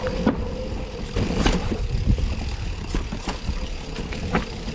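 Mountain bike riding down a rough, rooty trail: a steady low rumble of wind and tyres with irregular sharp knocks and rattles as the bike hits bumps.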